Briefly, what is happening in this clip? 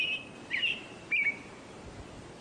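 American robin singing.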